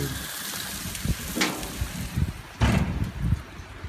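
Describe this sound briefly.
Steady sizzling hiss from foil packets of trout and vegetables cooking on a barbecue grill.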